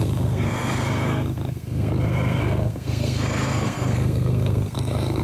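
Grey tabby cat purring close up while being stroked, in cycles about a second long with short breaks between them.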